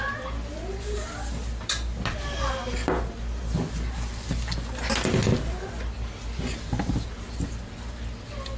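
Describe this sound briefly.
Plastic tub and utensils being handled on a glass-top stove: scattered knocks and clatters.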